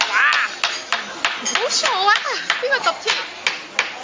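A metal spoon banged over and over on a table by a toddler: sharp, irregular knocks, several a second.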